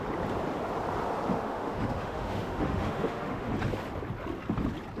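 Wind buffeting the microphone over the steady wash of sea water around a kayak.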